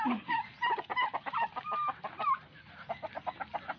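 Backyard chickens clucking: many short, overlapping clucks and calls, with a quick run of clucks in the second half.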